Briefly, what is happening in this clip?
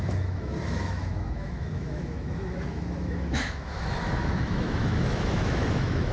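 Wind buffeting the microphone of a camera mounted on a Slingshot reverse-bungee ride capsule as it is launched and bounces on its cords, a heavy rumbling rush that swells and drops in gusts.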